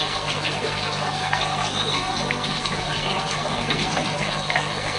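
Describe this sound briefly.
Water running steadily into a small tank, trickling and splashing with many small drips, over a low steady hum.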